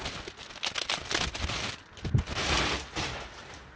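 Plastic wrapping crinkling and rustling, with several knocks against cardboard, as a plastic-wrapped chair seat is pulled out of a cardboard shipping box.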